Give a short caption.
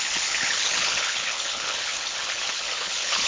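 Chicken thigh pieces in a potato-starch and flour coating deep-frying in hot oil: a steady dense sizzle full of small crackling pops.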